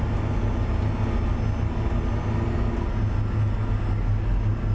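Backhoe loader's diesel engine running steadily under way on the road, heard from inside the cab as a constant low hum.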